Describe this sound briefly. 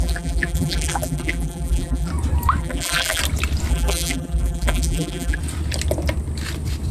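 Water dripping and sloshing with scattered small drips and splashes as a loach trap is handled.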